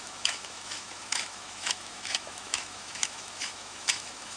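Black pepper being ground from a pepper mill over a frying pan: sharp crunching clicks, about two a second, over the faint sizzle of shrimp and vegetables frying.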